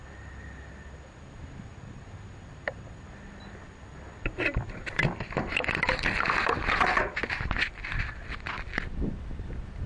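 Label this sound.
camera handling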